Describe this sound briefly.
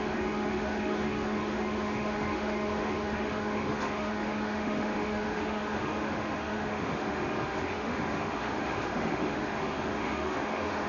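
Interior running sound of a JR 205-series 600 electric commuter train at speed.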